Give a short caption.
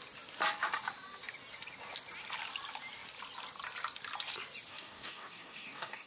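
A steady high insect chirring, with water splashing and squelching as hands wash and squeeze wild mushrooms in a steel bowl.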